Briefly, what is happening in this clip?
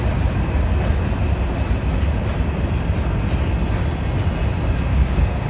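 Freight train's covered hopper cars rolling past at close range: a steady rumble of steel wheels on rail.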